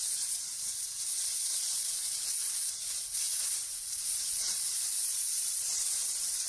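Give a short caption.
Outdoor field ambience: a steady high-pitched hiss, with a few brief rustles now and then.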